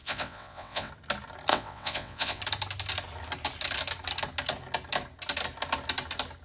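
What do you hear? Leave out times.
Two Beyblade Burst tops, Cyclone Belial and Viper Fafnir, spinning and clashing in a plastic stadium. They make a fast, irregular run of sharp clicks and knocks.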